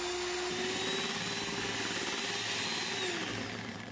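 Bajaj Majesty HM01 electric hand mixer running at speed, its beaters whipping chilled cream in a steel bowl. The motor whine holds steady, then drops in pitch and fades as the mixer is switched off near the end, the cream now whipped to stiff peaks.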